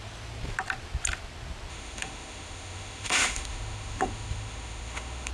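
Scattered sharp clicks and taps, with a brief rustling flutter about three seconds in: a northern cardinal arriving on a plastic tray feeder.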